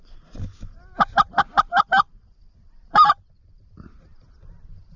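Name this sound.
goose call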